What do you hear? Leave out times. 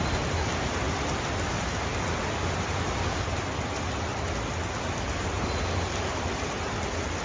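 Steady rain: a dense, even hiss with a low rumble underneath. The texture shifts abruptly a few times.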